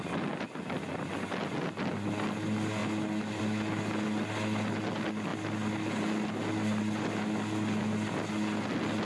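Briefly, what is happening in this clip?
Wind buffeting the microphone.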